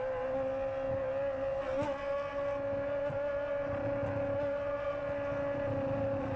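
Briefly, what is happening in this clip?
Honda CB 600F Hornet's inline-four engine through a three-inch straight pipe with no muffler, heard from the rider's seat.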